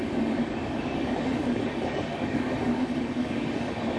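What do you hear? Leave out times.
Passenger train coaches rolling past at speed: a steady rumble of steel wheels on rail with a clickety-clack over the rail joints.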